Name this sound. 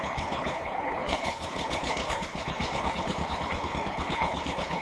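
tractor engine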